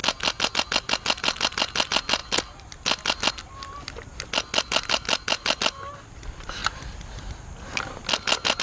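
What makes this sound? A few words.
airsoft gun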